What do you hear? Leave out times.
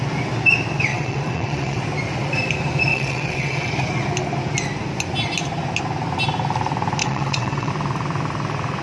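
Metal fork and spoon clinking and scraping against a ceramic bowl and plate: a scattering of sharp clicks.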